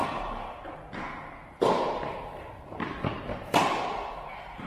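Tennis ball struck by rackets in a rally opened by a serve: sharp hits about every two seconds, the loudest a little past the middle, with a few lighter ball bounces in between. Each hit rings on in the echo of a metal-walled indoor tennis hall.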